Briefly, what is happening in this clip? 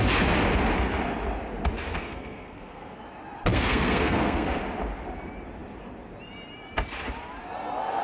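Festival fireworks.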